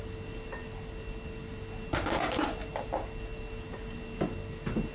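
Salad pieces sprinkled by hand onto a ceramic plate: a short cluster of small clicks and light knocks about two seconds in, then a few single ticks, over a faint steady hum.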